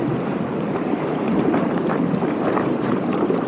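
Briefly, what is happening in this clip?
Small lake waves lapping at the shore, a steady wash of water, with a few isolated sharp clicks.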